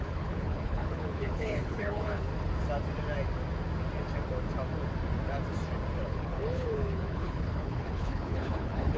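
Steady low rumble of an idling minibus engine, with indistinct voices talking in the background.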